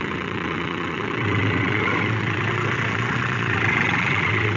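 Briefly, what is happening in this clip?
New Holland 4710 tractor's three-cylinder diesel engine running under load while it drives a rotavator tilling the soil.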